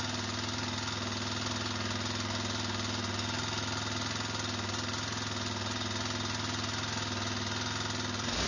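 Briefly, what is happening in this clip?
Yamaha Raptor 350's air-cooled single-cylinder four-stroke engine idling with a top-end noise.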